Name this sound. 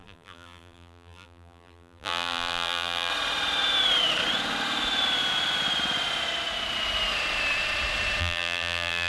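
drill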